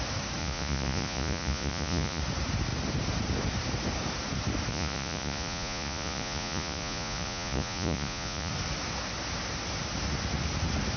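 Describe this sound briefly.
High Force waterfall on the River Tees, a steady, dense rush of water falling into its plunge pool. Wind buffets the microphone unevenly underneath it.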